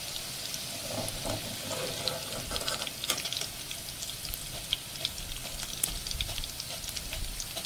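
Potato cubes deep-frying in hot oil in a kadai, a steady sizzle with scattered pops and crackles, now fried crisp. A wire-mesh skimmer scrapes lightly in the pan as the pieces are scooped out.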